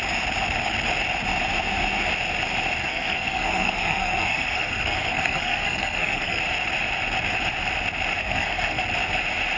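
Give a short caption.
Motorcycle ride heard from a camera mounted behind the windscreen.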